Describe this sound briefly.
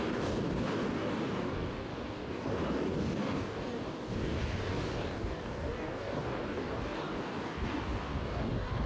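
Surf breaking and washing up the wet sand at the water's edge, swelling louder as each wave runs in, with wind rumbling on the microphone.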